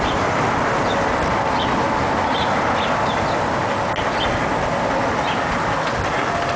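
A small 16mm-scale live-steam de Winton locomotive running past with its logging train: a steady hiss with light clicks and one sharper click about three and a half seconds in, while birds chirp. A faint steady tone starts near the end.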